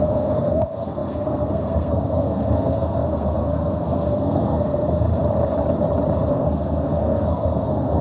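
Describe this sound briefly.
Water draining down a plughole through a chrome strainer: a steady gurgling rush, heard from under the water.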